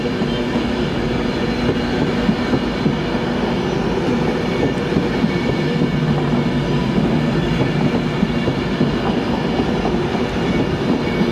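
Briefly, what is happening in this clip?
A train running steadily on the rails, its wheels clicking rapidly over rail joints, with a steady hum of several tones from its traction.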